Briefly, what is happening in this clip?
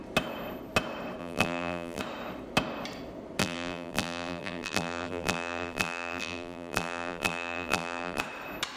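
Hand hammer forging hot leaf-spring steel on an anvil, the anvil ringing with each blow.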